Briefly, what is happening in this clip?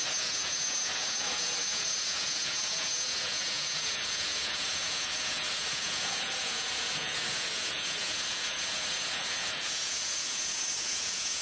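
Plasma torch of a CNC pipe-cutting machine running, a steady loud hiss.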